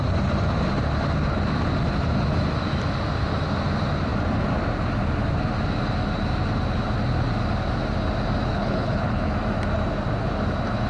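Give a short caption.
Steady low rumble of heavy vehicle machinery with a faint constant high whine, while a new Alstom (Bombardier) E2 tram moves slowly off along the tram tracks.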